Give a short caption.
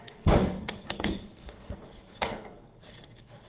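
Socket ratchet clicking in short runs as the bolts of a pressure washer pump's aluminium housing are snugged down, among irregular sharp metal knocks of the pump and tools being handled.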